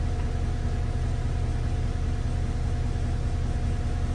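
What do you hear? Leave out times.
Bus running, heard from inside: a steady low hum with a few constant tones and no change in pitch.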